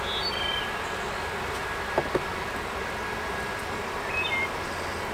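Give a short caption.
Steady buzzing of a mass of honeybees, Saskatraz bees, flying around an open hive just after being moved into new boxes, with a few short faint high chirps.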